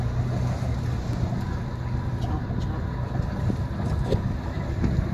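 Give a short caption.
Boat motor running steadily at low revs, a constant low hum.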